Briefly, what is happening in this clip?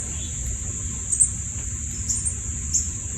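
A steady, high-pitched trilling chorus of insects.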